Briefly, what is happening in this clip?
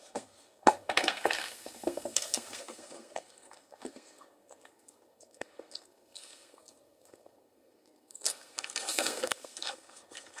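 Large dog chewing and crunching Kong Snacks treats while gnawing at a red rubber Kong toy, in bursts of crunching with quieter pauses between.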